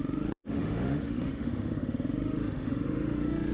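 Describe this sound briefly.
KTM 350 EXC-F's single-cylinder four-stroke engine running under way, its pitch rising and falling as the throttle is worked.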